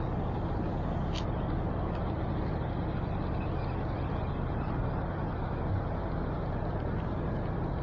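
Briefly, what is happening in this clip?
Steady low rumbling background noise, with a few faint clicks.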